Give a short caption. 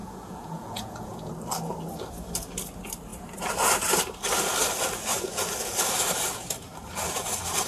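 A person biting and chewing pepperoni pizza close to the microphone: scattered small crisp clicks.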